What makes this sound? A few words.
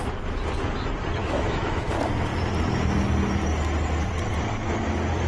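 truck engine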